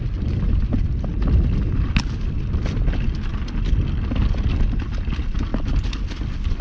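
Mountain bike descending a rough downhill trail at speed: a heavy wind rumble on the microphone, with tyres over dirt and rocks and frequent sharp clicks and rattles from the bike.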